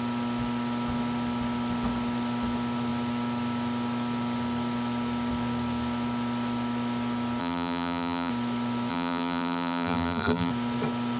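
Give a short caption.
Steady electrical hum made of several faint even tones.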